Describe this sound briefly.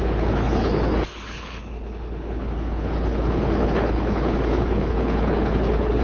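Wire nail making machine running, a dense, continuous mechanical clatter.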